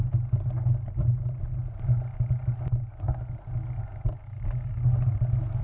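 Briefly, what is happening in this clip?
Mountain bike riding fast over a rough dirt trail, picked up by a camera on the handlebar: a loud, steady low rumble with frequent rattling clicks and knocks from the bike jolting over the ground.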